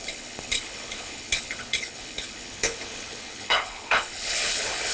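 Onion being stirred in hot olive oil in a metal pan with metal tongs: sharp clicks and scrapes of the tongs against the pan over a low sizzle. About four seconds in, the sizzle swells into a louder, steady hiss.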